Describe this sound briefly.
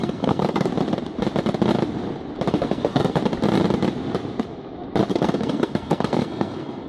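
Professional aerial fireworks display.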